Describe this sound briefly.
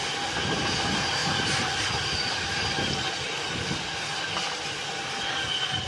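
Freight train of intermodal container wagons hauled by electric locomotives passing close by.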